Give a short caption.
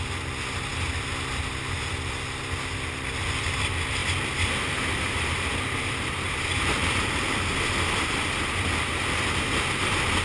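Wind rushing over the microphone of a motorbike riding along an open road, with the bike's engine running steadily underneath.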